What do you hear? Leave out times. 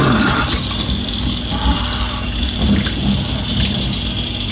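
Water running steadily from a kitchen sink's pull-down sprayer, rinsing a wet dog standing in the stainless steel sink.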